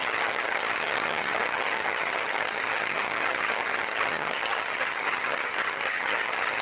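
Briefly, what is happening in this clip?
Audience applauding a finished orchestra piece.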